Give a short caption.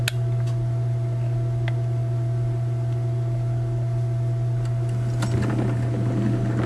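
O gauge model locomotive running with a short goods train: a steady electric-motor hum under irregular clicking of the wheels over rail joints and pointwork.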